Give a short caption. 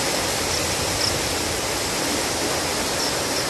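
Muddy floodwater from a cloudburst rushing past trees in a steady, unbroken rush.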